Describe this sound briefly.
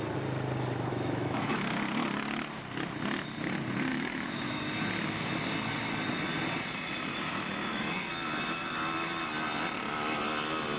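Quad (ATV) engines running, revving up and down as the machines ride, their pitch rising and falling.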